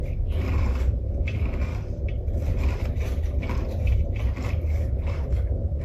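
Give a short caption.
Wood fire crackling inside a cast iron wood stove: irregular pops and snaps over a low, steady rumble.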